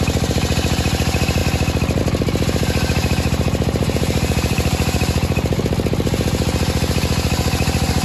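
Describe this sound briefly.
Homemade traveling circular saw ripping lengthwise through a teak beam, its drive running steadily with a fast, even low pulse and the blade's cutting noise over it.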